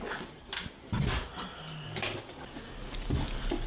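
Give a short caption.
A series of sharp clicks and knocks as small objects are handled and set down.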